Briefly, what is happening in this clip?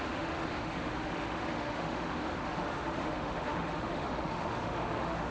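Steady drone of a small passenger ferry underway, its engines humming under the rush of the churning wake and wind across the deck.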